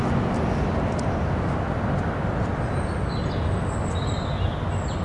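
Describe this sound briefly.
Steady low outdoor background rumble.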